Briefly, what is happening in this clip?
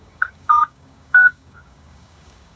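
Short, broken snatches of a person's speech with pauses between, over a steady low electrical hum.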